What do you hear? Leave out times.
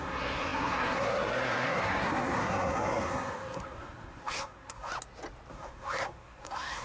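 Fishing gear being handled.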